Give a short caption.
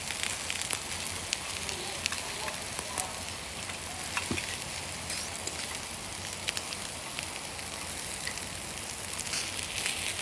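Filipino pork barbecue skewers sizzling over charcoal in a kettle grill: a steady hiss with frequent small pops and crackles.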